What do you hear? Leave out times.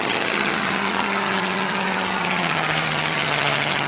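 Diesel engines of 8x8 off-road trial trucks working hard and revving up and down as the trucks climb over dirt obstacles.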